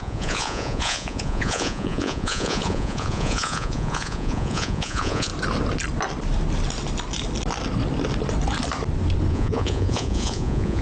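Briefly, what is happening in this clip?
Close-miked eating sounds: crunching bites and chewing of shrimp and crisp green mango, with a dense, continuous run of crisp crackles.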